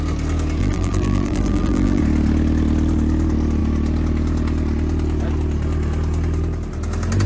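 Kawasaki ZX14's inline-four sport-bike engine idling steadily with a knock, briefly revved near the end. The knock is diagnosed as a bad connecting rod, possibly in cylinder number one.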